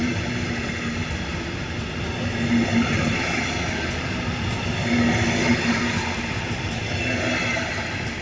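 DB Regio double-deck regional train rolling past along the platform, with a steady rumble of wheels on rail and a low hum. The noise fades as the last coach goes by near the end.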